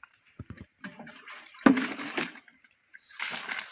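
Rinse water sloshing and splashing out of a plastic palm-sap collecting jug as it is tipped and emptied, after its slimy inside has been scrubbed out with sugar-palm fibre. There are two main splashes, about one and a half seconds in and again near the end.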